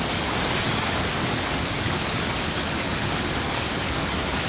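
Spirit Falls, a waterfall crashing into a churning plunge pool, heard as a loud, steady rush of falling water.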